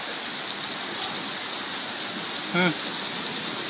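Steady rain falling in a thunderstorm, an even hiss on the wet deck and railings.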